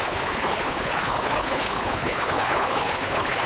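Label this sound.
waterfall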